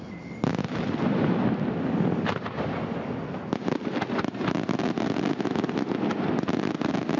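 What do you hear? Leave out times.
Italian daytime fireworks (diurno) going off.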